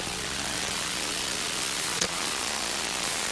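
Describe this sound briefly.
Static from an analog FPV video receiver's audio channel.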